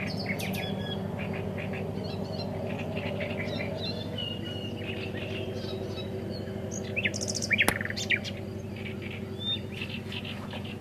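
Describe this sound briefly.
Common nightingale singing in varied phrases of chirps and whistles.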